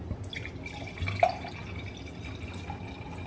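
Wine pouring from a bottle into a stemless glass: a steady pour with a clear high tone from about half a second in, and one sharper knock about a second in.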